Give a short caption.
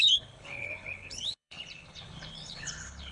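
Oriental magpie-robin (kacer) calling in two bursts of quick, varied high whistles and chirps.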